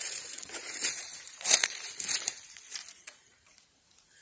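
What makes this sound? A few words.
rustling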